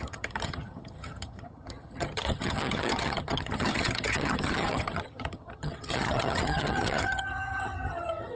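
Woven plastic feed-bag covers rustling and crinkling as they are pulled about and off the coop, then a chicken calling from inside with long, drawn-out notes that fall in pitch near the end.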